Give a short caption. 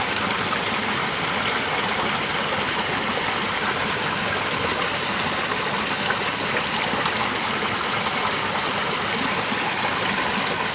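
Small stream of water running and spilling over rocks into a shallow pool, a steady, unbroken rush of water.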